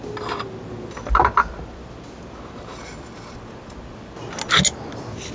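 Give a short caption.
Sparse clicks and knocks of metal bicycle headset and fork parts being handled and fitted.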